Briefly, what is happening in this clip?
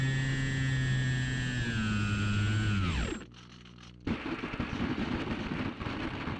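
Electric motor and propeller of a Slowstick RC plane whining steadily.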